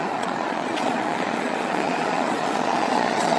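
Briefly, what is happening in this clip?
Road traffic on a busy multi-lane city street.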